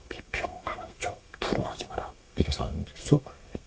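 Soft, half-whispered speech from a person muttering to himself.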